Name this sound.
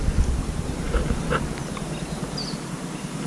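fish splash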